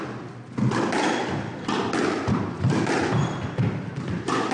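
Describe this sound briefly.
Squash rally.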